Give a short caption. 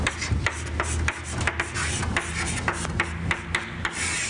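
Chalk writing on a blackboard.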